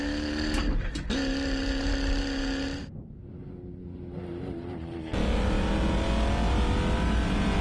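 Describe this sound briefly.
Dakar rally car's engine running hard in several short clips joined by abrupt cuts, its pitch climbing and dropping as it accelerates through the gears.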